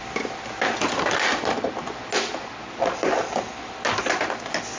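Irregular clicks and rustles of craft supplies being handled on a desk, about ten sharp clicks spread unevenly, as a pack of foam stamping dimensionals is fetched.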